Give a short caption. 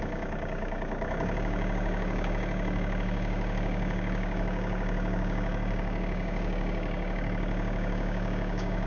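John Deere 2032R compact tractor's three-cylinder diesel engine idling.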